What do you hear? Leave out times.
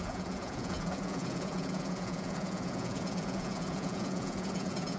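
Small engine of a railcart running steadily at speed, with its steel wheels rumbling and clattering along the rails. The sound holds level the whole time, with no change in speed.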